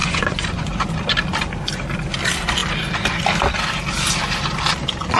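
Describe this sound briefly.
Steady low hum inside a car's cabin, with scattered small rustles and clicks of food packaging and a drink cup being handled.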